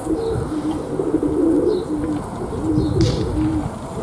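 Domestic pigeons cooing, a series of low, repeated, overlapping coos, with a few faint high chirps.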